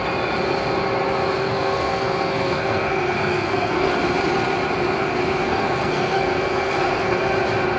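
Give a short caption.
Pulian AG50-600 twin-shaft shredder running steadily, its electric gearmotor turning the cutter shafts as they shred polyester (Tetoron) fabric. The noise is continuous, with a steady whine of several tones over it.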